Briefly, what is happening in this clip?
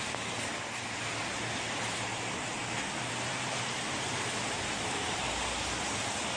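Steady street traffic noise, with a low hum that comes and goes.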